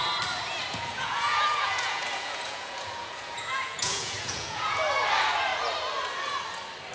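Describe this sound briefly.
Volleyball game sounds in a gym: the referee's whistle blows short blasts several times, the ball is struck with sharp smacks, and players and spectators call out and cheer over steady crowd chatter.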